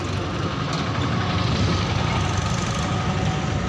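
A motor vehicle's engine running steadily at low speed, growing a little louder about a second in.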